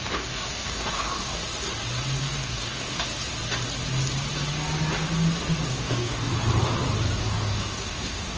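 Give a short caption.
Beef rolls wrapped around enoki mushrooms sizzling steadily on an electric tabletop grill plate, with scattered small pops and clicks.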